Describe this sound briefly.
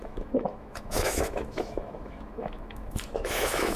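Close-miked eating: biting and chewing with wet mouth clicks and smacks, broken by several longer sucking or slurping sounds.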